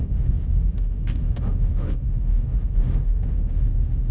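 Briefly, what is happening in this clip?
Steady low engine and road rumble of a car being driven, heard from inside the cabin.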